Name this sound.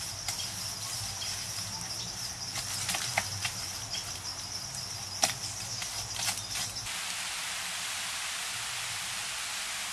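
digging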